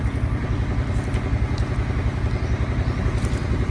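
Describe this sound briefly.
A small engine running steadily with an even low throb.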